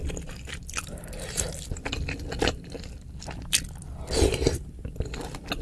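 Close-miked mouth sounds of chewing and biting a mouthful of spicy bakso aci soup with whole chilies: wet crunching and quick clicks, loudest about four and a half seconds in.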